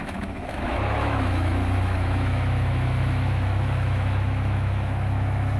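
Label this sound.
jet boat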